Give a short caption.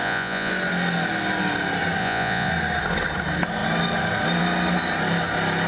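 Chevrolet Camaro Cup race car's ZZ4 V8 engine heard from inside the cockpit at racing speed. The revs climb and fall again and again through the lap.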